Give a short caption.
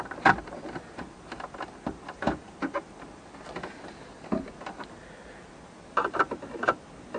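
Irregular clicks, taps and knocks with some rustling as dashboard trim pieces and tools are handled and worked loose.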